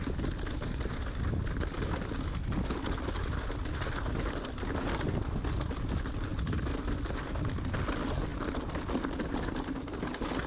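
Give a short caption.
Mountain bike descending a rocky trail: wind buffeting the microphone, with tyres crunching over rock and the bike rattling through constant small knocks.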